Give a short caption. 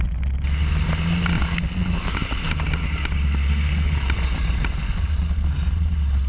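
Suzuki DR800 Big's large single-cylinder engine running as the bike is ridden over a dirt motocross track, the throttle opening and closing, with frequent knocks and rattles from the rough ground.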